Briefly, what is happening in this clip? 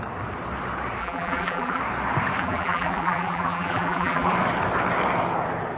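KATO HO-scale EF81 electric locomotive model hauling a flat wagon along the track.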